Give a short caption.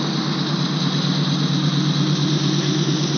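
A small Roundhouse live-steam locomotive, Russell, running past with its coaches: a steady mechanical hiss and hum with no distinct beats.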